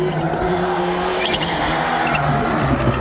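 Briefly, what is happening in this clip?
Skoda Fabia RS Rally2's 1.6-litre turbocharged four-cylinder engine running hard at high revs on track, its pitch dropping and climbing again at a few points.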